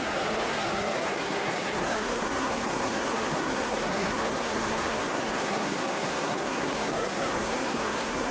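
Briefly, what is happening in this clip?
Mountain creek water rushing and splashing over rocks in a loud, steady rush.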